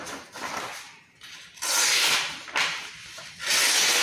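A sheet of printed paper being sliced with a sharp fixed-blade knife: about four slicing strokes, each a short papery hiss, the two near the middle and the end the loudest. The blade cuts cleanly.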